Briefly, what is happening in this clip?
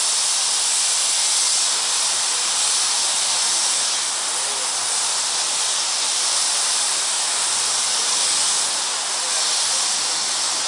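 Steady hiss of steam escaping from a ridable-scale live-steam locomotive.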